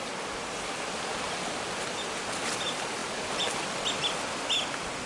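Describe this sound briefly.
Steady rush of wind and small waves washing onto a stony shore.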